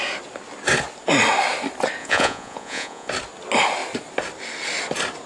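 A manual mini tire changer's steel bar and a Kubota BX tractor tire working against the steel rim as the tire is levered on: rubbing and scraping with several sharp metal knocks at irregular intervals.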